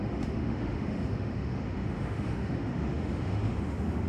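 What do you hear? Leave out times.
Steady outdoor background noise, a broad rumble and hiss like distant traffic.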